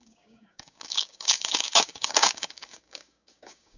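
A trading-card pack wrapper being torn open and crinkled by hand: a rapid run of papery crackles from about one to three seconds in, then a few light ticks of cards being handled.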